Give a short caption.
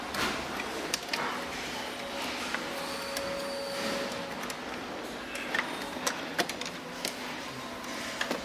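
Scattered light clicks and taps of a screwdriver and hands working on a toy ride-on buggy's plastic gearbox and motor, over a steady hiss.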